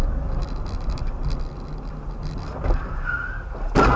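Steady low rumble of a car driving slowly, heard from inside the cabin. Near the end, a loud, sudden crash as an oncoming car collides with its front.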